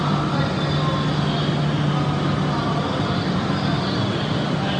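E6 series Shinkansen train rolling slowly past along the platform: steady running noise with a low hum that drops away about three seconds in.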